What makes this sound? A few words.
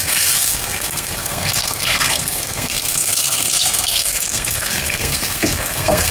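frying food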